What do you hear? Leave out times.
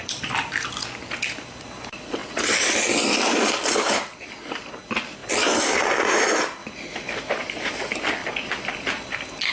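Close-up chewing and biting of grilled marinated beef short ribs (LA galbi): many short wet clicks and smacks.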